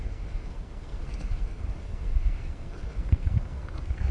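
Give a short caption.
A small sturgeon thrashing at the surface beside a landing net, splashing a few times, over a steady low rumble of wind on the microphone.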